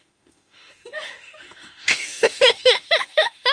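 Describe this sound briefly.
A person laughing in two fits of quick, rhythmic bursts.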